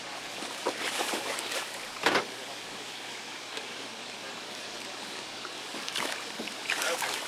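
A hooked striped bass splashing at the water's surface beside a boat, over a steady rush of water. There are several short splashes about half a second in, a louder one about two seconds in, and more splashing near the end.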